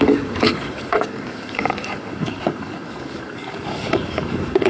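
Plastic air filter housing and paper filter of a Honda GCV160 mower engine being handled and clipped back into place. It gives scattered light clicks and knocks, the sharpest about a second in and two close together near the end.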